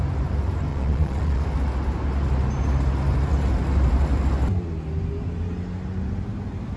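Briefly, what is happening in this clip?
Street traffic: road vehicles running past with a steady low engine hum and tyre noise.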